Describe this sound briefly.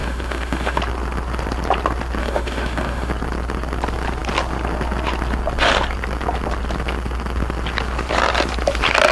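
Crinkly clear plastic being handled close to the microphones: an irregular crinkling and crackling.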